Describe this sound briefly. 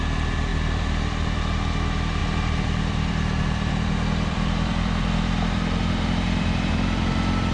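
John Deere 4052R compact tractor's diesel engine running steadily under load, driving a front-mounted Pronovost PXPL-80 PTO snowblower. The engine note shifts slightly in pitch now and then.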